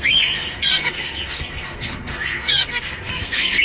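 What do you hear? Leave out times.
A group of caged zebra finches calling: many short, repeated chirping calls from several birds, overlapping one another.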